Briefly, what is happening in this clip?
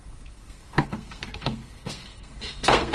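Light handling of a card-game box's clear plastic packaging insert and trading cards: a few scattered clicks and crinkles.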